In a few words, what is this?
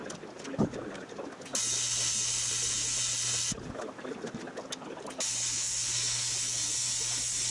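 TIG welder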